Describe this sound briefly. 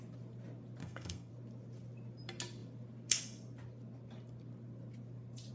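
Plastic packaging of a Verbatim CD-R 10-disc spindle pack being handled and opened.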